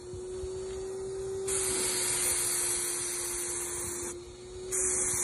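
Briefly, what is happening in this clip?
Graco HVLP sprayer's turbine running with a steady whine, and air hissing through the spray gun.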